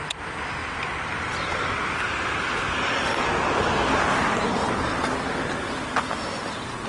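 A car passing on the street: road noise swells to a peak midway and fades away. A sharp click comes just after the start.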